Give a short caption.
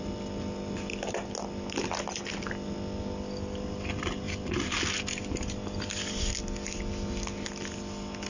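Small items being handled and moved about in a plastic bag: irregular crinkling and rustling of plastic and packaging.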